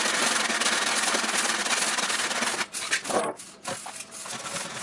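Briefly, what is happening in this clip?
Hand saw cutting through a wooden plank (batten for a truck body) in steady back-and-forth strokes.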